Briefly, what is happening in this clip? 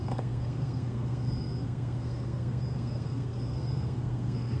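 Steady low machine hum, unchanging in level, with a faint pulsing high whine above it and a few faint ticks.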